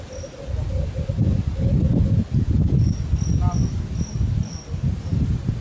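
Insects chirping: a short high chirp repeated about three times a second, twice in short runs, and a lower pulsing trill that stops about two seconds in. Under them, a low uneven rumbling noise comes and goes, loudest between about one and a half and three seconds in.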